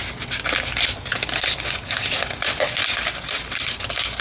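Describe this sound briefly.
Folded paper crinkling and crackling in quick, irregular clicks as fingers pinch and crease its many layers, working an origami pleat sink.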